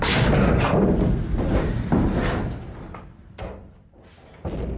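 Footsteps on a hard floor and an office door being shut: a run of knocks and thuds, loudest in the first second or so, then a few separate quieter knocks.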